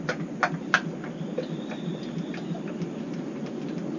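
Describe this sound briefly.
Engine oil being poured from a plastic jug through a funnel into a diesel engine's filler.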